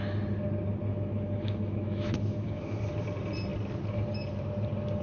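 Steady low machine hum of a shop's background equipment, with a thin steady high tone over it.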